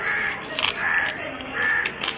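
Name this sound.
crow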